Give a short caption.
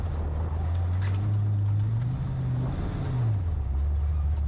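Off-road pre-runner race truck's engine revving up and falling back over and over as it is driven hard through a rocky wash, with a constant rumble of tyres and chassis over rocks and gravel.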